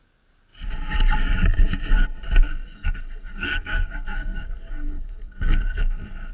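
A loaded plastic sled sliding fast down a snowy slope, heard from a camera riding on the sled: a continuous rough scraping rumble with sharp jolts over bumps, and wind buffeting the microphone. It starts abruptly about half a second in.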